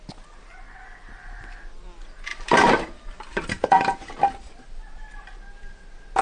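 A rooster crowing, mixed with wooden knocks and clatter from split firewood being carried and set down by the clay oven. The loudest sounds come in a cluster around the middle, with one more knock near the end.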